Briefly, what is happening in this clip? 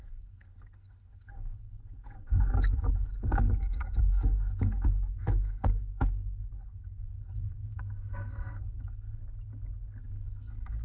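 Small wooden outrigger boat rocking on open sea: water slapping and sloshing against the hull under a heavy, steady rumble, with scattered sharp knocks on the boat.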